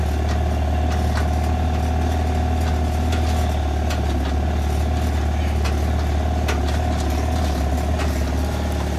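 Pickup truck's engine running steadily as the truck drives, heard from its open cargo bed, with scattered knocks and rattles.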